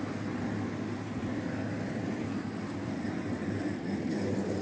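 Steady low rumbling background noise of a busy indoor market hall, with no clear single event.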